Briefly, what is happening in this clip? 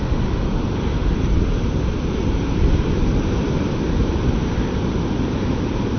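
Ocean surf breaking against a rock outcrop and washing up the sand, a steady rush of churning water.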